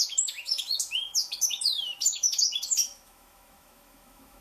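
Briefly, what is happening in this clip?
Young African citril singing.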